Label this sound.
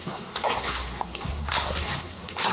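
water splashing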